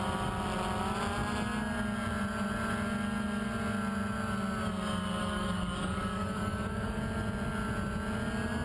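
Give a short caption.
DJI Phantom quadcopter's four motors and propellers buzzing loudly, heard from the camera mounted on the drone.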